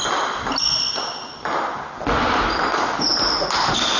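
Table-tennis rally: the celluloid-type ball is struck back and forth between bats and bounces on the table, each hit a sharp click with a short high ringing tone, several times. About halfway through there is a louder, noisier sound.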